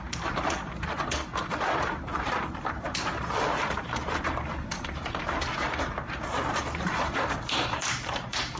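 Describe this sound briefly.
Feet shuffling and crunching on gravel, with sharp slaps and clicks from hand and arm contact, as two people work a partner knife drill. Under it runs a steady low rumble.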